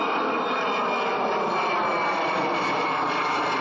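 Embraer E-Jet regional jet's twin turbofan engines at takeoff climb thrust, a loud, steady jet noise with a high whine that slowly drops in pitch as the jet climbs away overhead.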